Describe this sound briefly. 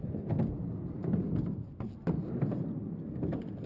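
Skateboard wheels, on freshly oiled bearings, rolling across a half-pipe ramp.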